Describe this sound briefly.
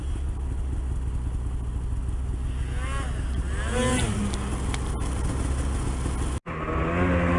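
Arctic Cat snowmobile's 800 two-stroke engine running steadily while riding a trail.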